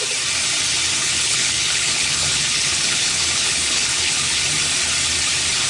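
Raw chicken pieces sizzling steadily in butter in a nonstick frying pan.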